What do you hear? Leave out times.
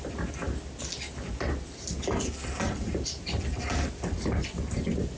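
A corgi and a young Belgian Malinois chewing red rubber toys.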